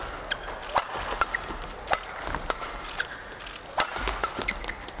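Badminton rally: rackets sharply striking the shuttlecock about once a second, with short squeaks of shoes on the court floor between the hits.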